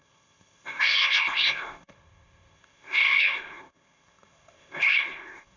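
A domestic cat meowing three times, each call drawn out and wavering up and down in pitch, the last one shortest. A single thump sounds just before the first meow.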